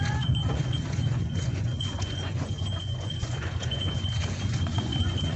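A pair of bullocks pulling a plough, their hooves tramping irregularly over ploughed soil, over a steady low rumble. A thin high tone comes and goes, and a short rising whistle-like glide sounds right at the start.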